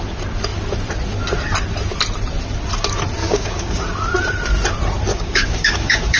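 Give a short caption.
Soft eating sounds of rice eaten by hand, with scattered small mouth and finger clicks.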